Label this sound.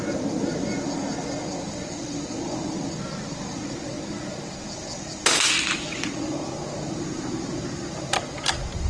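rifle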